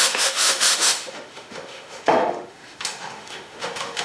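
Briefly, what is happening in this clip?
Clogged floating-disc bobbins on a Suzuki GSX1400 front brake disc being turned one by one with a bolt and a hand driver.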